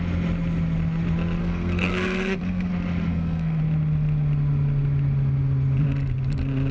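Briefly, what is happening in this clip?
Sport motorcycle engine heard onboard at track speed, its revs rising and falling slowly as the bike accelerates and slows through the corners, over a steady rush of wind on the microphone.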